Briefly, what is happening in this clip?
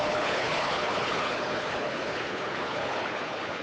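Boeing 777X's twin GE9X turbofans whining steadily at taxi power.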